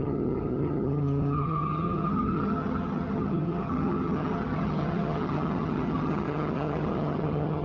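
Turbocharged Audi S3 four-cylinder engine accelerating hard: the pitch climbs, drops sharply at an upshift about three and a half seconds in, climbs again, drops at a second upshift about two seconds later, then holds steady.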